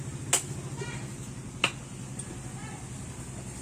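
Machete chopping into a young coconut on a wooden stump: two sharp chops about a second and a half apart as the coconut is split in half, over a steady low background rumble.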